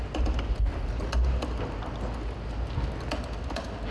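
Computer keyboard being typed on slowly, a sparse, irregular run of key clicks, with a low bump about a second in.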